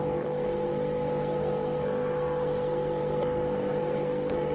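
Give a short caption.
Steady hum of several held tones, with crickets trilling high above it in a fast, even pulse.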